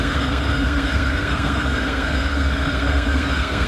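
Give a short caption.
Klimov TV3-117 helicopter turboshaft engine in a modified turbine tractor puller, running with a steady whine over a low rumble.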